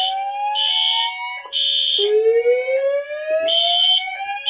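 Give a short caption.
Fire alarm drill.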